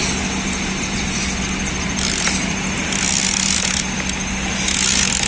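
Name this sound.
fishing reel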